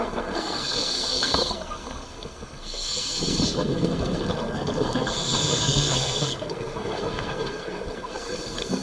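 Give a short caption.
Scuba diver breathing through a regulator underwater: a hiss on each breath in.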